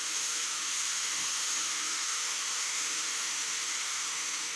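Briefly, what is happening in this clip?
KATO N-scale model train running on track.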